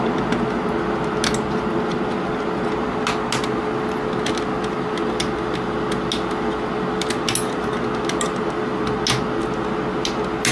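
Small plastic clicks and taps, scattered irregularly with a couple in quick pairs, as the LCD display glass is worked back into a VW Fox instrument cluster's plastic housing and its catches are pulled back. A faint steady hum lies underneath.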